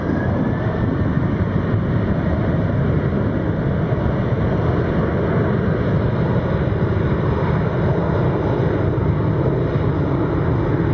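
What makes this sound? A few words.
jet engine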